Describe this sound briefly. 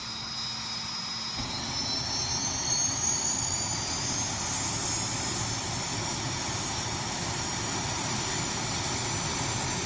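Pilatus PC-12 NG's Pratt & Whitney Canada PT6A-67P turboprop starting.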